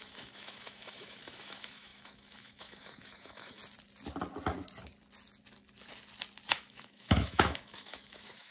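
Packaging crinkling and rustling as a small gift is unwrapped by hand, with louder crackles and handling noises near the end.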